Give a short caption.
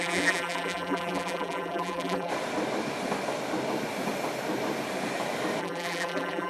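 TILO RABe 524 (Stadler FLIRT) electric multiple unit passing over a level crossing.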